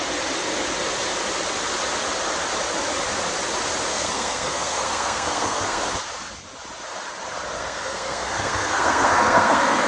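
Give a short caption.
Strong wind gusting through leafy trees, a steady rush of rustling foliage.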